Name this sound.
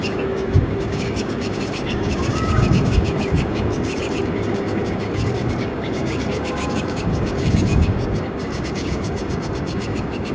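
bird chicks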